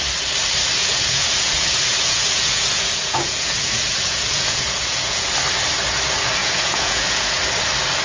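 Diced onions and ham frying in a pan, a steady sizzle, stirred with a wooden spoon, with a few light knocks of the spoon against the pan.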